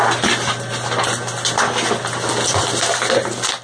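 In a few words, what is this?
packaging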